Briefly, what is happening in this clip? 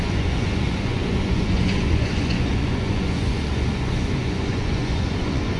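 Steady low outdoor rumble across the pitch.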